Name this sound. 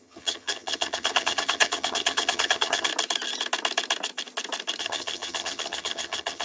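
ratchet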